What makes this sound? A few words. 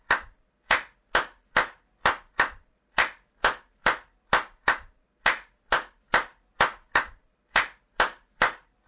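clapping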